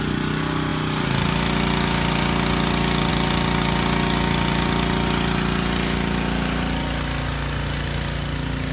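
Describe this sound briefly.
Small petrol engine of a pressure washer running steadily.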